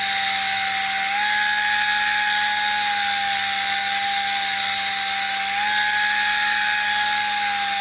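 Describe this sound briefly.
Small handheld belt sander running with a steady high whine and hiss.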